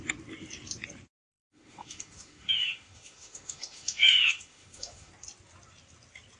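Small screw being turned in with a screwdriver through a plastic bracket on a toy model car's body: light clicks and scraping, with two short high squeaks about two and a half and three and a half seconds in, the second the loudest.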